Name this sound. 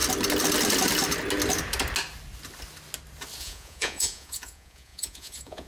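sewing machine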